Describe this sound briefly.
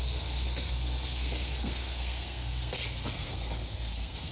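Railroad passenger coaches rolling slowly past at track level: a steady low rumble with irregular clicks and knocks as the wheels pass over the rail joints.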